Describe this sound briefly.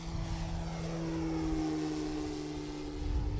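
Brushless outrunner electric motor (Leopard LC8072) and 24-inch APC propeller of a giant-scale RC Robin DR 400 flying past with a steady propeller hum.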